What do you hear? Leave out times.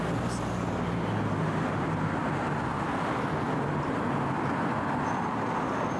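Steady road traffic noise from passing cars on a city street.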